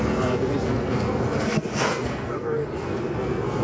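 Steady low engine hum under wind noise on the microphones, with faint voices. A sharp knock comes a little under two seconds in, followed by a brief rush of wind.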